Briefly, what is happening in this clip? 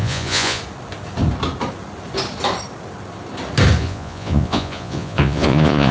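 A wooden sliding closet door being slid along its track.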